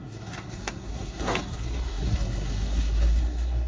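A low rumble that swells over the second half, with a few short rustles and clicks of denim jeans being handled.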